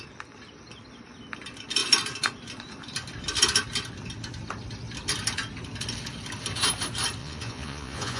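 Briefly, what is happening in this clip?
A pickup truck backing an empty metal boat trailer down a concrete ramp.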